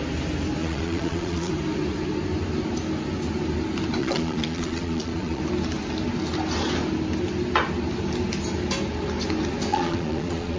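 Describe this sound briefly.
Steak sizzling hard in butter in a cast-iron skillet while it is basted with a spoon, with the odd clink of the spoon on the pan.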